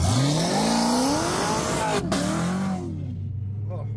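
V8 cars at full throttle: the engine note climbs steeply, breaks around two seconds in, then drops in pitch as they pass and pull away. A low steady engine drone is left near the end.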